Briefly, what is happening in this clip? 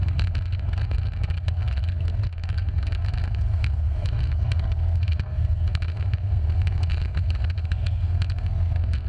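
Polaris 570 EPS ATV riding steadily at trail speed on a gravel road: the single-cylinder engine runs at an even pace with tyre rumble underneath and frequent small clicks and knocks.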